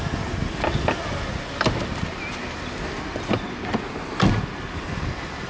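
Jaguar XJ6 car door being shut, one heavy knock about four seconds in, the loudest sound, after a few lighter clicks and knocks.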